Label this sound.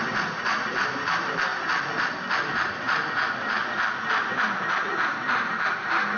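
model locomotive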